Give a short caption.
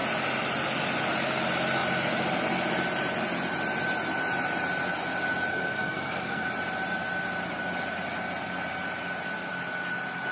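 New Holland 6010 tractor's diesel engine running steadily under load while pulling a seven-tine chisel plough through dry soil, with a thin steady whine over the engine note.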